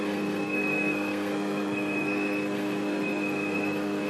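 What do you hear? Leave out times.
Single-engine piston airplane engine idling steadily at low power while taxiing, heard from inside the cockpit. The engine's low, even drone is joined by a thin, steady high whine.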